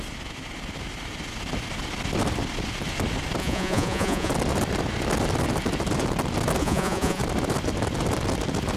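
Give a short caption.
Regional train running, heard from inside an N-Wagen passenger coach with its window open.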